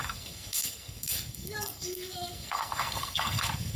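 Dry twigs snapped by hand and dropped into a shallow woven basket: a few sharp cracks and small clatters of wood.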